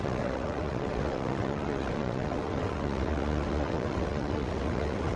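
Steady rushing of churning whitewater in a Hopkins river rapids ride's concrete channel.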